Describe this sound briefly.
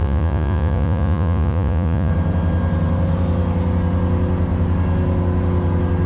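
Ventrac 4500Z compact tractor running steadily under load with its 72-inch finish mower deck cutting tall grass, heard from inside the cab: an even, unchanging engine hum.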